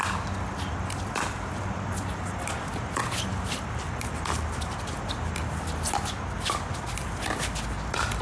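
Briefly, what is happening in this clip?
Pickleball paddles striking a hard plastic ball in a doubles rally.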